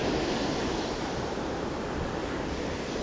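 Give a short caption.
Ocean surf breaking and washing up a sandy beach, rising and falling in loudness as each wave comes in, with wind buffeting the microphone.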